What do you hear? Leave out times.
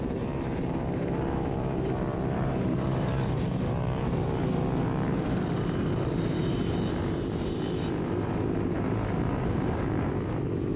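Yamaha YZ125 two-stroke dirt bike engine running on the road.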